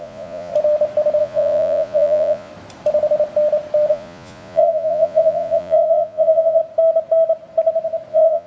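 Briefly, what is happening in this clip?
Morse code (CW) from an amateur radio transceiver on the 17-metre band: keyed tones near 600 Hz, with signals at slightly different pitches overlapping at times, typical of several stations calling at once, and receiver hiss between the characters.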